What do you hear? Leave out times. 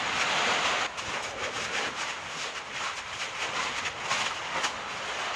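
Crackling and hissing from an ʻaʻā lava flow burning through vegetation: many sharp crackles over a steady hiss.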